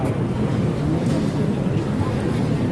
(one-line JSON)
{"title": "Plaza Molviedro, Sevilla, Spain - Semana Santa 2018 - Hermandad de la Soledad de San Buenaventura", "date": "2018-03-31 19:45:00", "description": "Semana Santa 2018. Brotherhood - Hermandad de la Soledad de San Buenaventura. The recording start as the Paso carrying Mary enters the square and is set down in front of the open doors of Capilla del Mayor Dolor to say hello to the Pasos within. As well as the band at 4:24 you hear a woman serenade (sing a siete) the Paso from a balcony, a few seconds beofre that you hear a knock, which is the signal to set the Paso down. At 9:17 you hear a knock, this is the signal to get ready to lift the Paso, at 9:27 you hear them lift it, and then move on.\nRecorder - Zoom H4N.", "latitude": "37.39", "longitude": "-6.00", "altitude": "6", "timezone": "Europe/Madrid"}